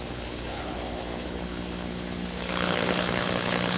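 Low steady electrical hum with a faint hiss, the background noise of an old videotape recording. About two and a half seconds in, the hiss turns brighter and slightly louder.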